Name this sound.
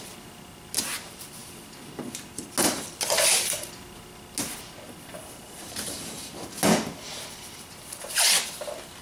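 masking tape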